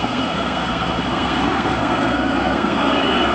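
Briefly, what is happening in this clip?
Steady mechanical drone of factory machinery running, holding several fixed tones and slowly growing louder.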